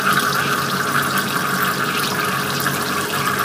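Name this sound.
water stream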